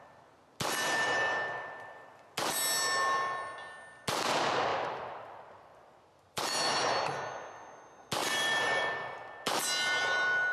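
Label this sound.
gunshots on steel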